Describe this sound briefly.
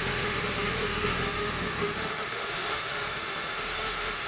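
Mitsubishi Pajero 4M40 four-cylinder diesel engine idling just after a start.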